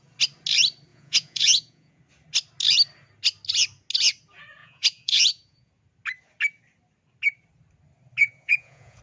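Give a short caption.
Long-tailed shrike (cendet) singing.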